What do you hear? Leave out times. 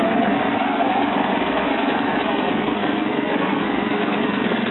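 A small engine runs steadily with a low hum.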